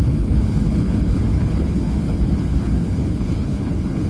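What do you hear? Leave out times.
Cabin noise of a Boeing 737-700 landing.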